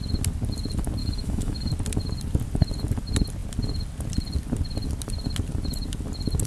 Unnamed Road, Israel - Cricket at Fireside
Stereo Recording of a cricket at our Fireside during a Hiking Trip through the Negev.